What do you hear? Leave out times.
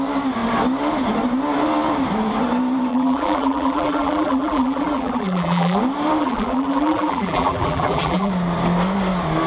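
Alfa Romeo MiTo RX Super 1600 rallycross car's naturally aspirated four-cylinder engine, heard from inside the cockpit at racing speed.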